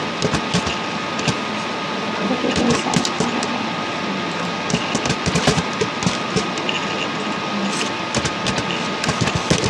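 Computer keyboard typing: irregular runs of sharp key clicks with short pauses between them, over a steady background hiss.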